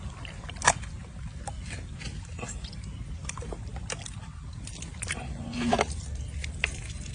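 Wet, sticky squelches and snapping clicks of raw calf stomach and intestines being pulled apart by hand. There is a sharp click about half a second in and a burst of them around six seconds, over a low steady background rumble.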